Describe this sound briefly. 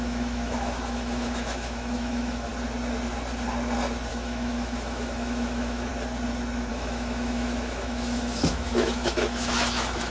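Black permanent marker drawing strokes on paper, faint under a steady background hum.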